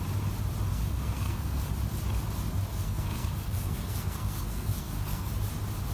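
Domestic cat purring steadily, a continuous low fluttering rumble, as its chin is scratched, with a soft rubbing of fingers on fur.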